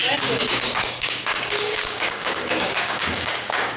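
A small group of people applauding, a quick run of separate hand claps that thins out near the end, with a few voices saying thank you underneath.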